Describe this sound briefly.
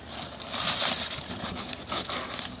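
Crumpled newspaper packing rustling and crinkling, with small clicks from stacked plastic deli cups being lifted out of a foam-lined shipping box.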